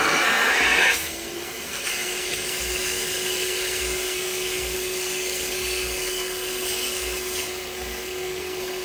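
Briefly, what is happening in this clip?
Kärcher Puzzi 10/1 spray extractor's suction motor running with a steady whine as its hand nozzle draws dirty water out of a fabric car seat.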